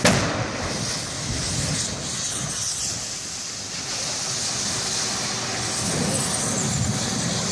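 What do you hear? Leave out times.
Gas cylinders exploding in a burning wreck.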